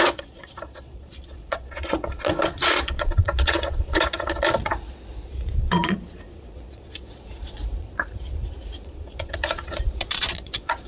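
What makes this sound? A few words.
cordless driver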